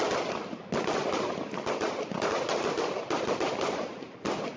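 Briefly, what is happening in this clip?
Fireworks going off overhead.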